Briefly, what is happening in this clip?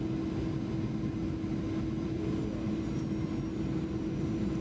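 Cabin noise of a Boeing 737-800 on final approach: the CFM56-7B jet engines give a steady loud hum under a rush of air.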